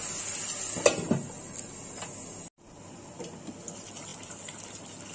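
Chicken korma gravy sizzling and simmering in a hot kadai, a steady hiss, with two sharp knocks about a second in. After a brief cut near the middle the sizzle goes on more quietly.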